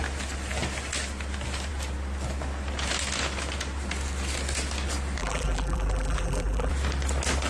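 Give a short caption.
Thin paper instruction leaflet rustling and crinkling as it is unfolded and handled, with scattered sharp crackles. A steady low hum runs underneath.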